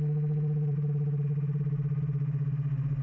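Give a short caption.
Kawasaki Ninja ZX-10R's inline-four engine running under way, loud and close.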